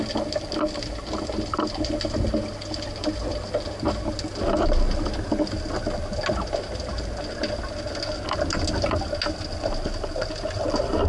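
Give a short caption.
Underwater sound picked up by a spearfisher's camera: water moving past, scattered sharp clicks and knocks, and a faint steady high tone.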